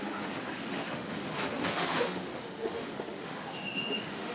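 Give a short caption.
Freight cars of a passing train rolling by, steel wheels clacking over the rail joints and the crossing with a steady rumble.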